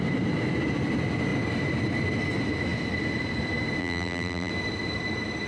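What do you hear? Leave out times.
Metro train running in an underground station.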